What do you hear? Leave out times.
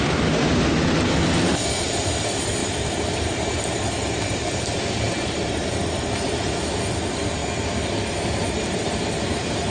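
Jet airliners landing on a wet runway.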